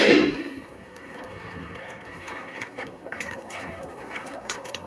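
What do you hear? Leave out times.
.357 Magnum revolver firing 125-grain rounds over a chronograph: a string of sharp shots.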